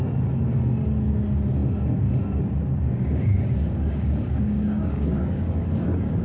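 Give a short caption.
Electric tram running along its rails: a steady low rumble of wheels on track, with a motor hum that shifts in pitch as the speed changes.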